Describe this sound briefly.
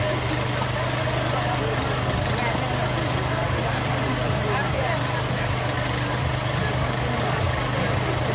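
A small engine runs steadily under the chatter of market voices, with short knocks of a butcher's knife cutting meat on a wooden block.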